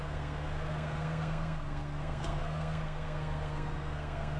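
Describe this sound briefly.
Case MX135 tractor's six-cylinder diesel engine heard from inside the cab, running steadily at low revs with a few clicks and short high beeps.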